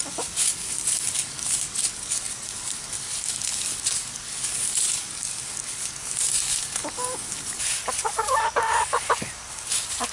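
Chickens clucking softly as they forage, pecking and scratching through grass and dry leaves with short rustles throughout; a quick run of clucks comes about eight seconds in.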